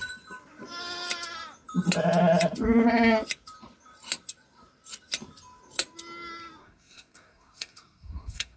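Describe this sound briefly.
Sheep bleating repeatedly.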